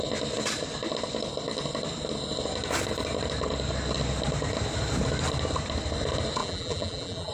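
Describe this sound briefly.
Tefal Perfecta CM4428 drip coffee maker brewing.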